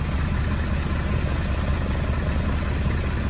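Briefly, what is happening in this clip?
Steady low rumble of a large powder-snow avalanche, set off with explosive charges.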